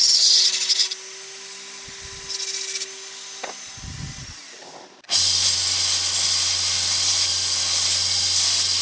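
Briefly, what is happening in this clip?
A handheld rotary tool with a carbide burr runs with a steady whine while grinding into an olive-wood spoon.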